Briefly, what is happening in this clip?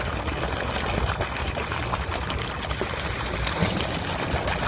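Water pouring and trickling steadily into a fish pond.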